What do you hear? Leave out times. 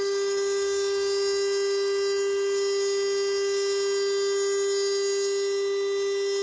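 STL-10 three-horn outdoor tornado warning siren sounding a steady, unwavering tone during a test. The tone holds one pitch throughout.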